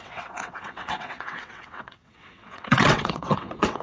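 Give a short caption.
Cardboard packaging being opened and unfolded by hand.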